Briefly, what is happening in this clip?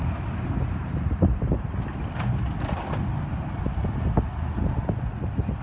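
Wind buffeting the microphone of a moving vehicle over the steady noise of road traffic, mostly motorcycles and cars.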